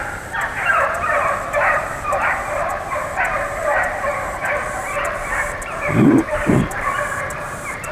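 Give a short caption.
A pack of deer hounds baying and barking on a running trail, many short overlapping calls throughout.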